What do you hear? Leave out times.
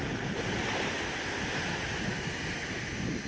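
Small waves washing up onto a sandy beach and drawing back, in slow swells, with some wind on the microphone.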